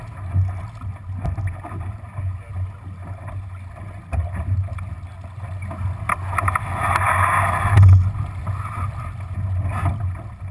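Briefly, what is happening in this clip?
Wind buffeting the microphone and water rushing along the hull of a Lightning-class sailboat under way, in uneven low gusts.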